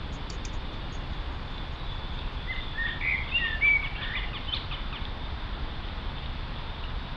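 Steady outdoor background hiss and low rumble, as picked up by a trail camera's microphone. About two and a half seconds in, a small bird sings a short phrase of quick warbling notes.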